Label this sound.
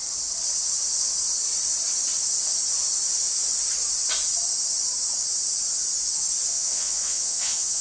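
cicada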